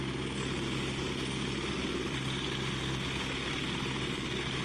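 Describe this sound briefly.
Turbine helicopter running up for takeoff: steady engine whine and rotor beat, slowly rising in pitch and growing louder.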